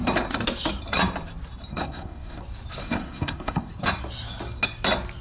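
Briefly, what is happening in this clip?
Metal exhaust pipe clinking and clanking against the frame of a Razor MX350 electric dirt bike as it is strapped on.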